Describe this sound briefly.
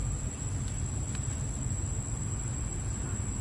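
Forest ambience: a steady, high-pitched insect drone over a low rumble, with a few faint ticks.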